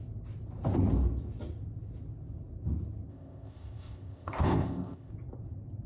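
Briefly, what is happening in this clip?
Refrigerator door being opened and shut, among a few knocks and handling scuffs.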